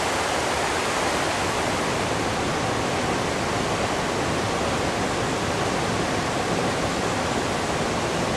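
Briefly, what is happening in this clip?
Steady rushing water of a rocky stream running over rapids, an even, unbroken hiss with no tones or clicks.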